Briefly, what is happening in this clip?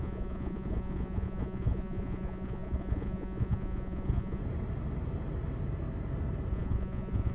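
Helicopter in cruise flight heard from inside the cabin.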